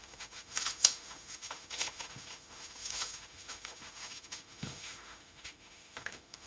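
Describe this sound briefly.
Cut paper pieces rustling and sliding against each other as a pile of paper cutouts is sorted through by hand, in irregular bursts.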